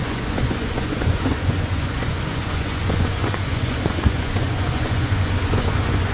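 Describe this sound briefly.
Road traffic passing steadily on a wet road in heavy rain: a continuous low rumble of cars under an even hiss of rain and wet tyres.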